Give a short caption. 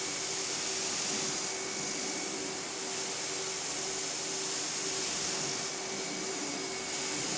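Carpet extraction machine sucking air and water up through its wand and hose as the wand is pushed and pulled over the carpet.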